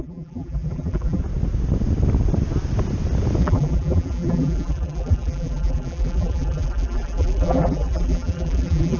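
Wind buffeting the action camera's microphone in paraglider flight: a steady low rumble that dips briefly about half a second in.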